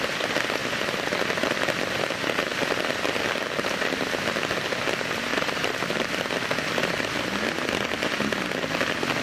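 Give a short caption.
Heavy rain falling steadily, a dense crackling hiss.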